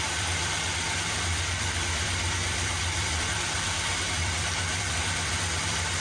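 A 1981 GMC pickup's engine idling steadily, left running while Dexron III is added to its TH350 automatic transmission until the level shows on the dipstick.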